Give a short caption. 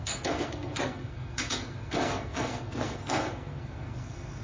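Hands patting jowar bhakri dough flat on a floured countertop.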